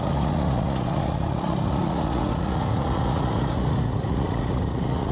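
Tuk tuk (motorcycle-driven three-wheeled mototaxi) engine running steadily while riding, heard from on board with road and wind noise.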